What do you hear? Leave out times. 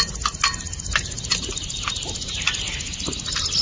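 Metal clicks and knocks of a portable card-type camping gas stove being handled, its folding pot supports and legs unfolded.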